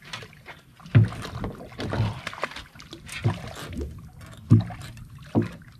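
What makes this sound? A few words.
boat hull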